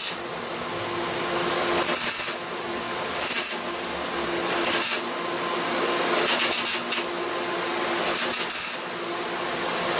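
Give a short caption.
MIG welder laying a series of short tack welds on steel sheet.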